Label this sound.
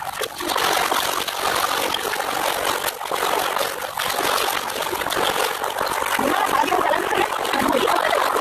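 water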